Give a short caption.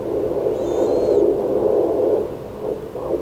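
Handheld fetal doppler's speaker giving a steady whooshing static as the probe is moved over the belly.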